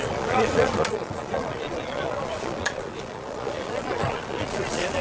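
Indistinct talk of several voices from spectators and players at the pitch side, with a sharp knock about three seconds in.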